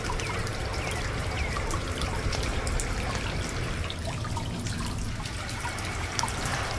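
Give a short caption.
Small wood campfire crackling faintly.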